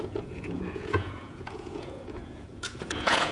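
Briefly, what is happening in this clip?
Light metallic clinks, taps and knocks of gloved hands and a tool working on a motorcycle engine's water pump housing and a small coolant hose.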